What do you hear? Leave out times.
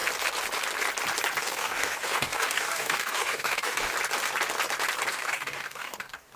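Crowd applause.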